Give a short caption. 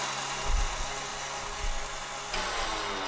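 Winch on the front bumper of an off-road recovery rig running, reeling in its cable under load to pull a stuck car up a sandy shelf.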